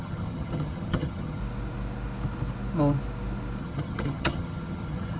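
Computer keyboard keystrokes: scattered, irregular single key presses while text is typed, over a steady low electrical hum.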